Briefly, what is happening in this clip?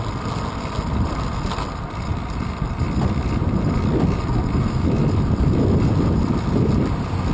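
Wind rumbling over the microphone of a handlebar-mounted GoPro Hero 2 while cycling through city streets, in slow irregular swells, over a steady hum of road and traffic noise.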